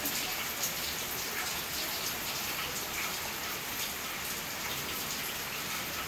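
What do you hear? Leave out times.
Steady rain: an even hiss of falling rain, with many small sharp ticks of single drops striking close by.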